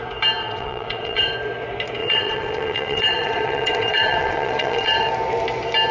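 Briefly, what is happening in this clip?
MTH RailKing O-gauge Virginian E-33 rectifier electric locomotive's onboard sound system.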